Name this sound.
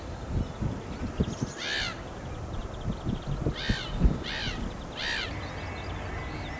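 bird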